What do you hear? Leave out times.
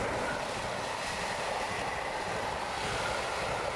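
Steam-hauled passenger train going by: the new-build A1 Pacific steam locomotive and its coaches, wheels rolling on the rails.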